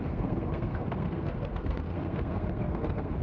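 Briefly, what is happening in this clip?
Aerial fireworks display: a dense, steady barrage of overlapping shell bursts, heard as a continuous heavy rumble with many sharp cracks scattered through it.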